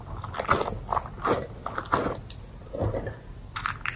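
Hands handling a rubbery spiky toy and a small plastic pot: irregular soft crackles and rubbing, then a quick cluster of sharp clicks near the end.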